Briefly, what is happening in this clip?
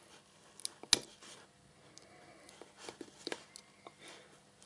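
Needle-nose pliers clicking and snapping against a male pin header as they work its black plastic spacer off the soldered pins: a string of short, sharp clicks.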